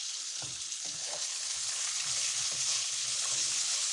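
Chopped vegetables sizzling in hot oil in a non-stick wok: a steady high hiss, with a spatula stirring and scraping through them in short strokes and light knocks.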